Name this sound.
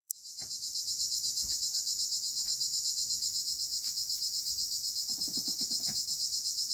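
insects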